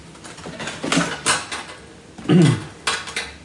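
Cardboard box flaps being opened out and folded, with short scraping and rustling strokes. About two and a half seconds in comes the loudest sound, short and falling in pitch.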